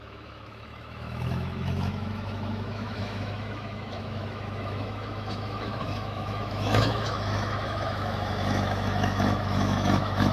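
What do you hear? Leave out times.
Mahindra Arjun Ultra tractor's diesel engine pulling a trolley heavily loaded with sugarcane.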